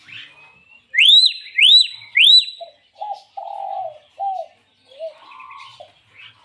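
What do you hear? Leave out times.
Hill myna giving loud, sharply rising whistles in quick groups.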